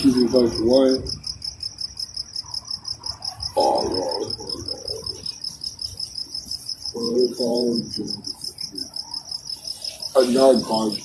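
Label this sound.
cricket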